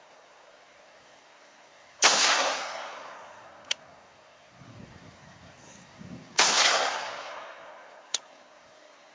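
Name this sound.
rifle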